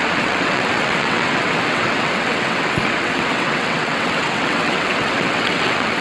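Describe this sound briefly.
Heavy rain falling: a steady hiss with a few faint ticks.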